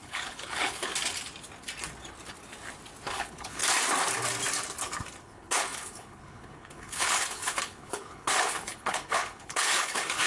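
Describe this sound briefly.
Repeated hammer blows smashing a broken printer and old mobile phones: plastic casings crack and break at irregular intervals, with glass and loose pieces clinking and clattering.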